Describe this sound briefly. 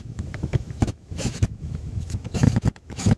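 18-volt cordless drill driving screws into the metal flange of an RV roof vent, the motor running in short, irregular bursts.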